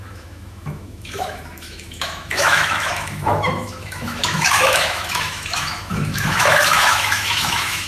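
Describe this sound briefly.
Water sloshing and splashing in a filled bathtub as a person moves about in it fully clothed, with quieter stretches of drips and small trickles between.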